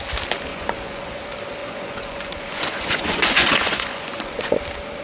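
Footsteps and rustling in dry fallen leaves and twigs on a forest floor: scattered crackles, with a louder crunching rustle about three and a half seconds in, over a faint steady hum.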